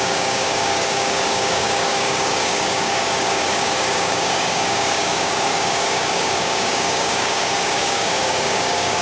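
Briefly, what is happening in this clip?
Plastic recycling washing line machinery running: a loud, steady mechanical noise with a constant hum of several motor tones.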